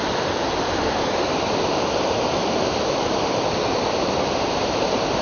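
Fast-flowing creek water rushing over a riffle, a steady deep rush with no change in level.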